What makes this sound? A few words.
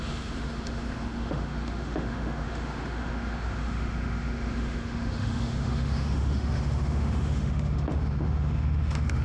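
engine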